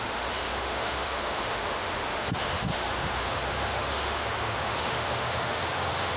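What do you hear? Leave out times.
Outdoor ambience: a steady low rumble with faint rustling, broken by three short low thumps.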